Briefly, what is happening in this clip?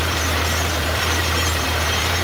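Borewell drilling rig running steadily: a heavy engine's deep, even drone with a constant noisy rush over it.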